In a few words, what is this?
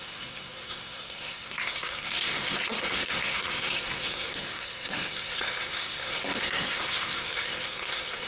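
frying potatoes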